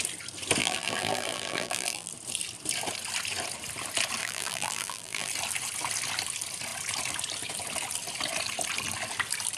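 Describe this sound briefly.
Tap water running into a stainless steel sink and bowl, splashing as squid pieces are washed by hand.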